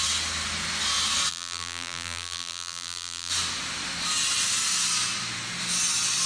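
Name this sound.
hand tool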